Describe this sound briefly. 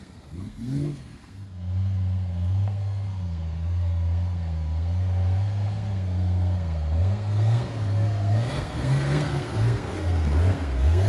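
Nissan Patrol's swapped BMW M57 twin-turbo diesel engine revving hard in repeated bursts, its pitch rising and falling as the truck works through deep mud.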